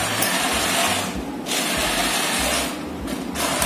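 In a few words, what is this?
robot motor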